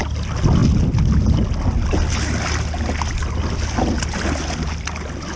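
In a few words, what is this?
kayak paddling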